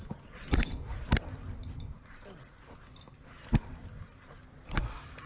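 Irregular sharp knocks and bumps, about six of them, as fishing gear is handled against a boat's rail, over a low steady rumble.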